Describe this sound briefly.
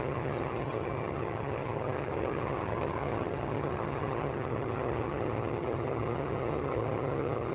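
Sugarcane harvester at work, its engine running under load as it cuts and chops cane, with a tractor alongside: a loud, steady drone with a strong low hum.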